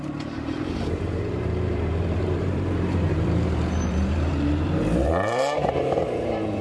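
Car engine running at a steady idle, revved once about five seconds in, its pitch climbing quickly and falling back to idle.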